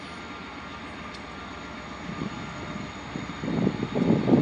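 Norfolk Southern diesel freight train rumbling in the distance, swelling in uneven louder surges through the second half.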